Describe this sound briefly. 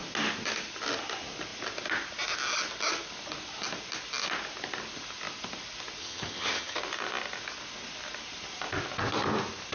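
Plastic trim pieces being pressed and clipped into a plastic front bumper cover by hand.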